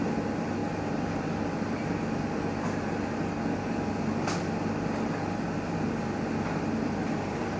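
Newmed Kronos S benchtop steam autoclave running, a steady mechanical hum with a constant low drone. A single sharp click sounds about four seconds in.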